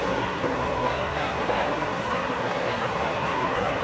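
Steady rushing background noise with indistinct voices murmuring in it; no single sound stands out.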